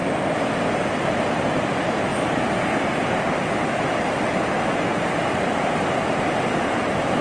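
Ocean surf breaking on a sandy beach, a steady rush of waves without pause.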